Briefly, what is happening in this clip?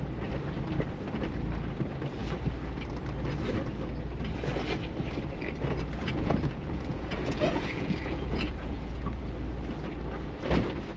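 Off-road 4x4's engine running at low speed and revving up and down in short surges while crawling over rock, with several sharp knocks along the way.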